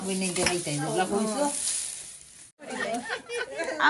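A woman talking, with a sharp click at the very start; the sound drops out briefly about two-thirds of the way through, then talking resumes.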